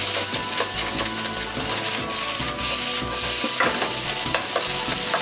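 Rice sizzling in hot oil in a frying pan while a ladle presses and scrapes it to break up the clumps, with a few sharp knocks of the ladle against the pan near the end.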